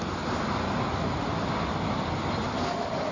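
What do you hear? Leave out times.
High-speed train passing at speed.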